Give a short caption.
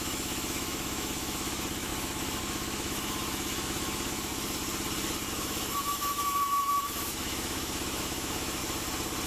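Sawmill running steadily with an engine-like drone as a pine log is pushed through the saw.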